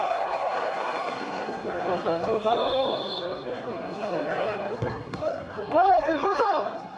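Men shouting and calling out across a football pitch during play, loudest about five and a half to six and a half seconds in, with a short, high referee's whistle blast about two and a half seconds in.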